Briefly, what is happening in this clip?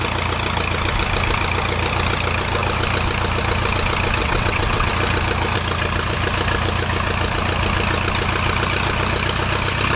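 De Havilland Tiger Moth's 130 hp Gipsy Major four-cylinder engine idling steadily, the wooden propeller turning slowly.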